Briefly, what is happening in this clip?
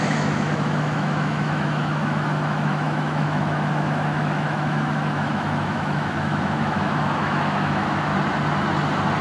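Diesel passenger railcar running at a distance as it creeps toward the platform, a steady low engine hum.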